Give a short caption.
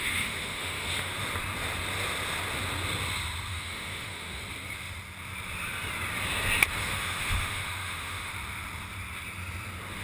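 Water rushing and hissing under a rider towed behind a boat, with wind buffeting the helmet-mounted camera's microphone.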